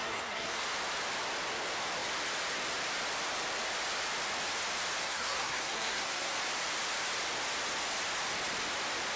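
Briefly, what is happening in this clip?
Steady rush of airflow buffeting the microphone of a camera mounted on a radio-controlled model plane in flight: an even, loud hiss with no distinct motor tone.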